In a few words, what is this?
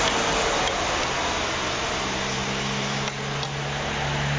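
traffic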